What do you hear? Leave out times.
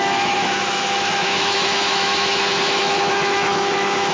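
Suzuki GSX-R inline-four motorcycle engine held at steady revs for a long stretch.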